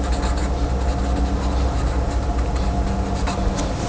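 Felt-tip marker drawing lines and writing on paper: faint scratchy strokes over a steady low hum.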